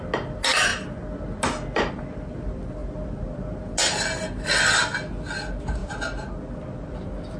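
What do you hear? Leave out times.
Metal spoon scraping and clinking against a stainless steel pot and a plate as cooked buckwheat is scooped out and spread.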